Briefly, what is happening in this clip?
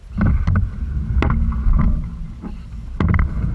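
Kayak being paddled.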